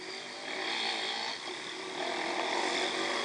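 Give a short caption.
Several pit bike engines revving up and down as the bikes ride round a dirt track, the pitch rising and dropping with throttle and gear changes.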